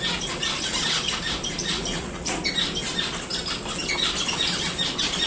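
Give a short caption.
Star finches in a cage chirping and calling on and off.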